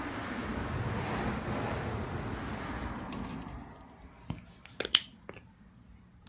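A gloved hand squishes and rubs an oily potato around a paper plate, a steady wet rubbing noise that fades after about three seconds. Then come a few sharp clicks as the plastic rub shaker is shaken and set down.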